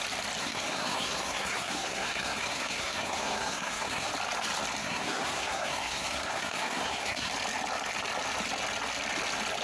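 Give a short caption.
Water running and splashing as fresh red chillies are stirred and rinsed by gloved hands in a basin of water, with a few brief splashes.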